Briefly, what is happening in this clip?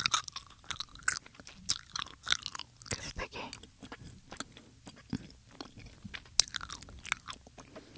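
Haribo gummy bears being chewed close to the microphone: a steady run of irregular sticky mouth smacks and clicks.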